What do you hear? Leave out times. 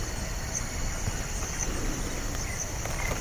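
Insects shrilling in a steady high-pitched chorus with a regular pulse.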